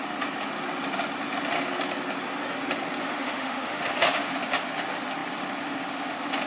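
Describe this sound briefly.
Kubota KX91-3 mini excavator's three-cylinder diesel engine running steadily, with scattered sharp clanks and knocks in the first part.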